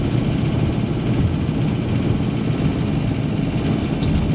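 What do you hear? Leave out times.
Car driving, heard from inside the cabin: steady engine and tyre noise, mostly low in pitch.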